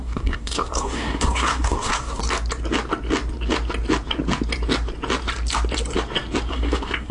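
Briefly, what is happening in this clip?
A person chewing a mouthful of sea squirt bibimbap and shredded radish salad close to the microphone: steady wet chewing and crunching full of small clicks.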